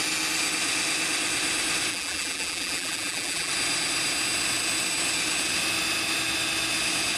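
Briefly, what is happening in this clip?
A 20 V cordless drill runs steadily under load, boring a small starter hole.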